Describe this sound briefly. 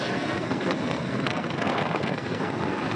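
Boeing 737-800's CFM56 jet engines running on the runway, with wind buffeting the microphone.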